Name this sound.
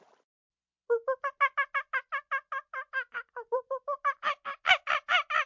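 duck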